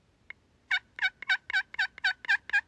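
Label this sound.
turkey call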